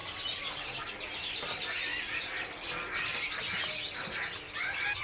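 Many caged songbirds chirping and twittering at once: a dense, overlapping chorus of short high chirps and trills with no single bird standing out.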